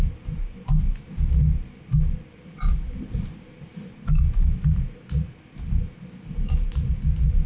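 Typing on a computer keyboard: irregular runs of keystrokes with short pauses, each key a sharp click over a dull thud.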